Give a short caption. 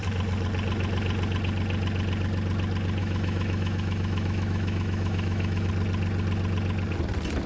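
Yanmar marine diesel started after its loose starter-solenoid wire was reconnected: the engine panel's alarm buzzer gives a steady high beep, the starter cranks briefly and the engine catches at once, confirming the loose wire was the fault.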